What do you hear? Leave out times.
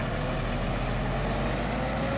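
Cummins ISX 14.9-litre inline-six diesel in a semi truck, running steadily. Its pitch rises and falls a few times as it is revved.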